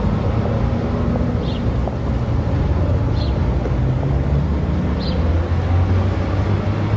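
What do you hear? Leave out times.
Street traffic.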